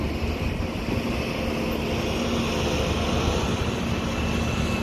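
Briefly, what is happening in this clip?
Heavy diesel machinery running steadily: Doosan DX140W wheeled excavators working alongside dump trucks, giving a constant engine drone with a steady hum over a low rumble.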